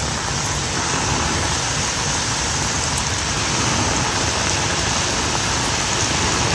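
Flour-coated chicken strips deep-frying in a pan of hot oil: a steady, rain-like sizzle with a few small pops. It grows slightly louder about halfway through as more strips go into the oil.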